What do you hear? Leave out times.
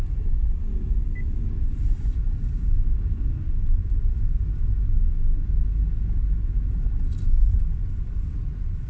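Low, steady rumble of the dual-clutch Honda Vezel's engine and road noise heard from inside the cabin while it is driven slowly in low gears.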